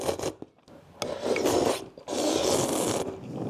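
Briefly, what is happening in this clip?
Loud slurping of noodles in a sour-spicy broth.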